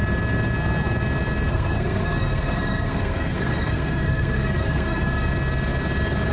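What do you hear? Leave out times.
Helicopter heard from inside its cabin: a steady, loud rotor and engine rumble with a constant high whine on top.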